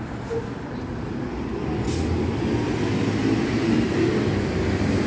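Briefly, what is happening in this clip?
City street traffic.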